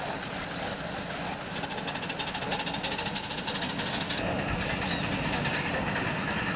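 A ride-on miniature live-steam train passing close by on its track, with a steady rapid clatter of wheels and running gear on the rails.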